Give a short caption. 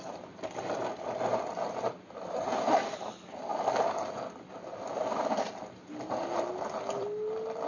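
Plastic toy police jeep pushed back and forth by hand on a hard floor.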